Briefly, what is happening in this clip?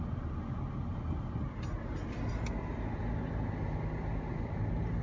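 Steady low rumble of a moving car's road and engine noise heard from inside the cabin.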